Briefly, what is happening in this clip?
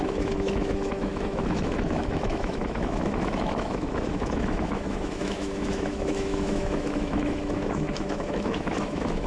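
Mountain bike riding a rough trail, recorded close on the bike: a steady rolling rumble with constant rattling knocks, and a low hum that comes and goes.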